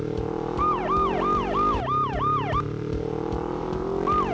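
A rapid yelping police-style siren, about three rises and falls a second, that comes in about a second in, breaks off near the three-second mark and returns near the end. Under it an engine sound hums and climbs steadily in pitch, starting over twice.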